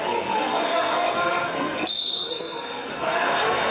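Referee's whistle blown once, a short high-pitched blast about two seconds in, starting the wrestling bout, over steady crowd chatter in a large hall.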